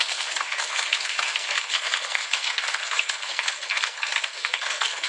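Audience applauding, many people clapping at once in a dense, steady clatter.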